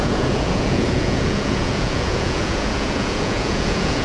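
Steady rushing rumble of an R160 subway car running along the track, heard from inside the car.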